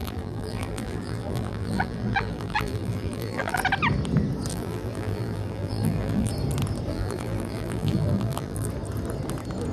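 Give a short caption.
Rose-ringed parakeets giving short, sharp, scattered calls.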